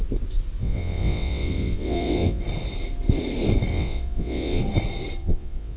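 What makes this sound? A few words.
microphone rubbing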